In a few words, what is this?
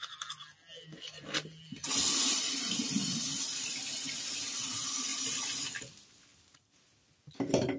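toothbrush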